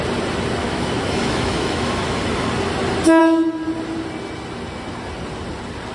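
KiHa 185 series diesel train rumbling at the platform, with a single short, loud horn toot about three seconds in that signals its departure.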